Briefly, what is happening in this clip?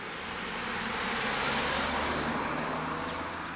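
Road traffic moving off over a level crossing.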